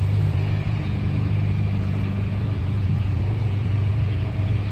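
A steady low mechanical hum of an engine or motor, holding one pitch throughout.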